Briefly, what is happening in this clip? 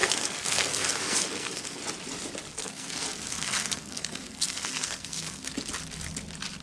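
Foam packing peanuts and clear plastic wrapping being rummaged through by hand in a cardboard box.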